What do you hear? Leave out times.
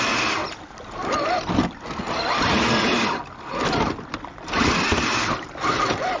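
Axial SCX10 III RC rock crawler's brushless motor and geared drivetrain whining in short on-off throttle bursts, some rising in pitch, as it crawls through shallow water over rock, with water splashing around the tyres.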